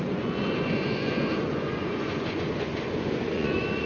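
Steady industrial drone from a film soundtrack: a dense low rumble with faint, thin high tones held above it.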